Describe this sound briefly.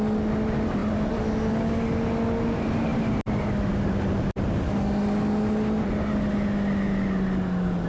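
Honda CBR650F's inline-four engine running steadily at cruising revs while riding.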